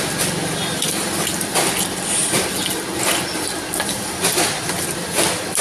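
Close-up eating sounds of a man chewing a spoonful of rice with irregular wet mouth smacks and light spoon clicks against the bowl, the sharpest click about five and a half seconds in as the spoon goes into his mouth. A low steady hum runs underneath.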